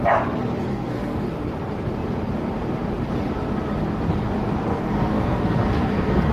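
Steady background noise of distant road traffic, with one short, sharp sound about a third of half a second in.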